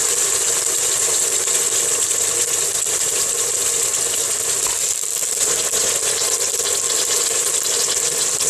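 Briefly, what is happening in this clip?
Food frying in hot oil in a pan.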